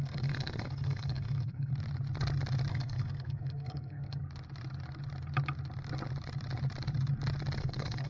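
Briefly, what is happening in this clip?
Car running steadily while driving: a low, even engine drone with road noise.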